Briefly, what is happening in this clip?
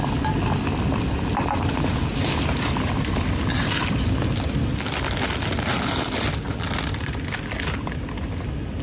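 Rustling and crinkling with scattered light clicks and knocks over a steady low background rumble.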